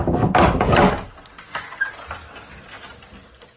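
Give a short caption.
A rusty iron barrel bolt on an old wooden plank door is slid back and the door is opened.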